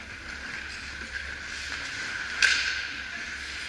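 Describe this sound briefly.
Ice hockey play: skate blades scraping and swishing on the ice.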